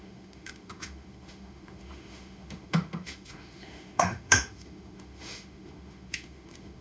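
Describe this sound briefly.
Eggs being cracked on the rim of a stainless steel mixing bowl: several sharp taps in small groups.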